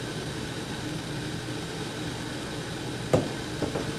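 Steady rushing noise of a stovetop tea kettle heating up close to the boil. A sharp knock about three seconds in, and a smaller one just after it, as the glass cayenne pepper shaker is set down on the counter.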